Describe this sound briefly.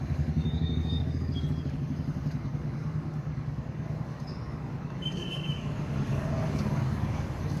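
Motor vehicle engine running with a steady low rumble, in street traffic.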